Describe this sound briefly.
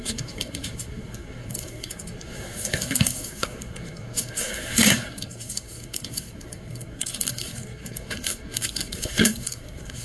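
Hands handling and pressing foam pads onto a LiPo battery's tabs: scattered light clicks and rustles.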